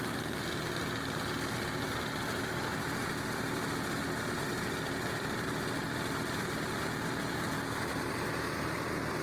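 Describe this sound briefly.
A machine engine running steadily and loudly.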